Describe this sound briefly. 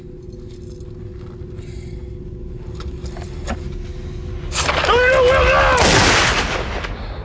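A low rumble builds under a few small clicks at the car's trunk.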